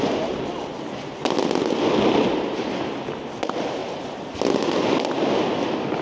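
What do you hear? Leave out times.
Fireworks display.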